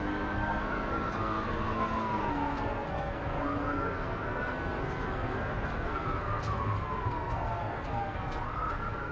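Police car siren on wail: the tone rises quickly, holds high, then slides slowly down, twice over, under a steady rush of road and engine noise from the moving patrol car.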